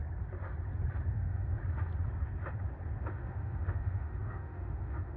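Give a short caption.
Wind buffeting the microphone in a steady low rumble.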